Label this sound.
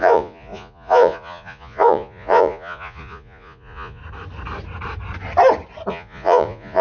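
dog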